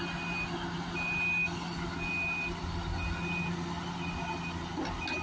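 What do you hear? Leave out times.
Heavy diesel machinery, the Cat 345 GC excavator at work, running steadily.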